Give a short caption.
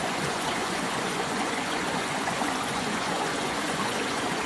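Steady rush of running water, like a stream flowing, even and unbroken throughout, with no bird calls heard.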